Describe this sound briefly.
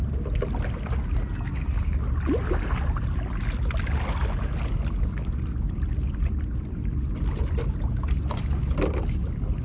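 Wind buffeting an action camera's microphone by the sea, a steady deep rumble with faint crackles of water on the breakwater rocks.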